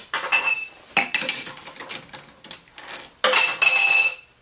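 Small steel threaded parts clinking and knocking against each other and the lathe as they are handled: a string of separate metallic clinks, each ringing briefly, the loudest cluster about three and a half seconds in.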